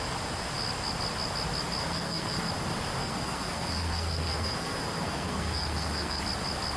桃米溪, 埔里鎮桃米里 - streams and Insect sounds
sound of water streams, Insect sounds
Zoom H2n MS+XY
Puli Township, Nantou County, Taiwan, 11 August 2015, 07:20